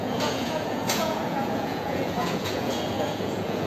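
Busy buffet dining room: a babble of many voices with dishes and cutlery clinking, including one sharp clink a little over half a second in.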